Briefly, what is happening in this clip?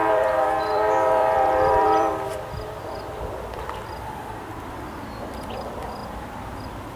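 Diesel locomotive air horn sounding for a grade crossing.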